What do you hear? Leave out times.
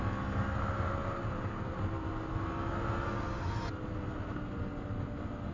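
Vehicle noise: a steady low rumble with engine-like tones that drift slowly in pitch.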